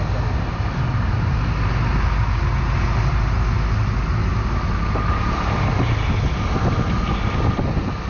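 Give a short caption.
Heavy trucks and traffic on a highway, heard from close by on a moving motorcycle: a steady, loud low rumble of engines and tyres.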